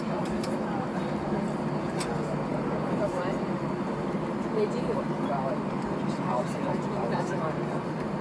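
Jet airliner cabin noise while taxiing: a steady engine and airflow hum, with other passengers talking indistinctly.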